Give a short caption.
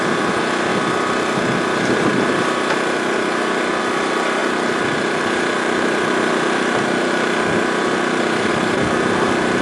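A small engine running steadily, an even drone that does not change.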